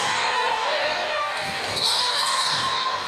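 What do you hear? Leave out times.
Basketball being dribbled on a wooden court during a game, with players' and spectators' voices carrying through a sports hall.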